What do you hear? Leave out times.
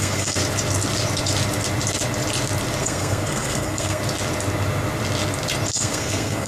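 A metal spoon scraping the flesh out of a halved orange.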